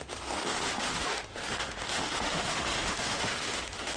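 Plastic Amazon bubble mailer crinkling as it is pulled open by hand, a continuous irregular crackle with a short lull about one and a half seconds in.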